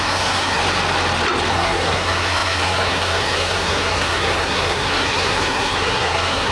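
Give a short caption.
Heavy diesel engine of a hydraulic excavator running under load with a steady, unchanging drone.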